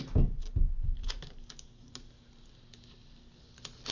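Clear transfer tape being peeled off a vinyl decal on a wooden hanger: scattered crackling ticks as the tape lets go, with a soft thump about half a second in.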